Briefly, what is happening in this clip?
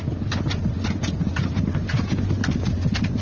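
Wooden cat exercise wheel rolling with a kitten running inside: a steady low rumble with a quick patter of paw thumps.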